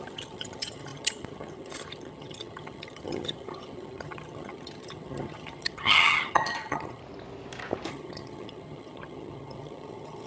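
Spoons clinking and scraping against ceramic bowls and a clay pot of soup, with quiet chewing, over a faint steady hum. One louder slurp of soup comes about six seconds in.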